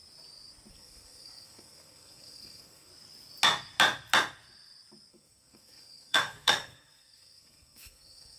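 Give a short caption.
Wooden mallet striking a chisel as a mortise is cut into a timber beam: sharp knocks in quick runs of three or four, with pauses between runs. A steady high drone of insects runs underneath.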